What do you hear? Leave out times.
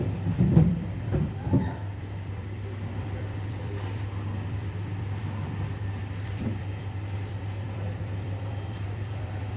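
A steady low hum.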